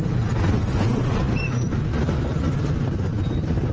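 Motorcycle engine running steadily under way, with a constant rush of road and wind noise.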